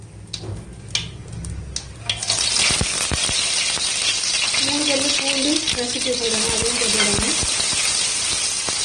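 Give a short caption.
Hot oil in an aluminium pan with mustard seeds: a few sharp pops as the seeds splutter.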